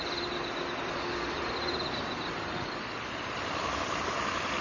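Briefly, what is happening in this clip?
Rural outdoor ambience with a steady low hum and faint pulsing insect chirps.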